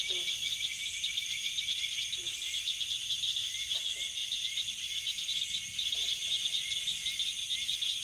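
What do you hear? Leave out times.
Insects chirping in a steady, dense high chorus of fast trills.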